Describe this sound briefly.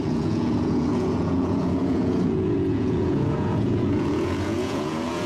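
Several four- and six-cylinder enduro race cars running together around a dirt oval, their engines overlapping and rising and falling in pitch as they rev and pass.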